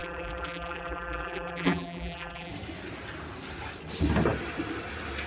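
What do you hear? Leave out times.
Handheld shower running steadily during a dog bath.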